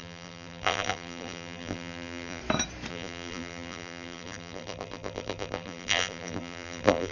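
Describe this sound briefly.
Metal tools and parts clinking and knocking against each other during hands-on repair work: irregular sharp, ringing metallic knocks.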